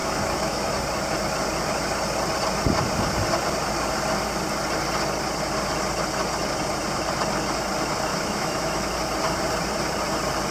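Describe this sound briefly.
Scania R480 truck's inline-six diesel engine idling steadily while the hooklift's hydraulics lower the hook arm.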